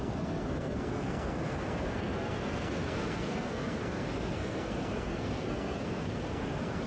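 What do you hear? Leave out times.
Surf breaking on a sandy beach.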